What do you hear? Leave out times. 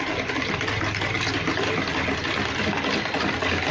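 Wire whisk beating batter in a plastic bowl.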